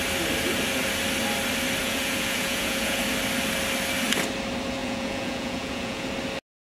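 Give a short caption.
Fadal 914-15 vertical machining center running with a steady hum and a constant tone.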